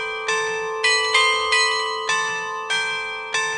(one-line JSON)
{"title": "Rue du Président Poincaré, Quesnoy-sur-Deûle, France - Le-Quesnoy-sur-Deûle - carillon de l'hôtel de ville", "date": "2020-06-14 10:00:00", "description": "Le-Quesnoy-sur-Deûle (Nord)\nCarillon de l'hôtel de ville\nRitournelles automatisées", "latitude": "50.71", "longitude": "3.00", "altitude": "21", "timezone": "Europe/Paris"}